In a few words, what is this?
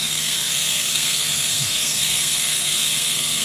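sizzling meat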